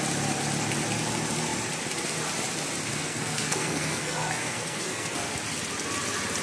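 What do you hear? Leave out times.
Indistinct voices of people talking in the background over a steady noise.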